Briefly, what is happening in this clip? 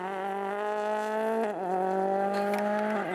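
Ford Fiesta rally car engine at full throttle, its pitch climbing through each gear.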